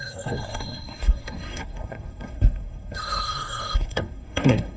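A telephone ringing in the background, a steady high tone with several overtones that stops just after the start and rings again for about a second a little past the middle. Between the rings come a few soft clicks and knocks as wires are worked into a circuit breaker's terminals.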